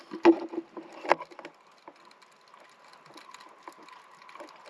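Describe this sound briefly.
Scuba diver breathing through a regulator underwater.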